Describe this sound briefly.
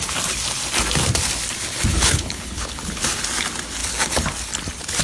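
Puppies scrabbling about on crinkly plastic-backed puppy pads.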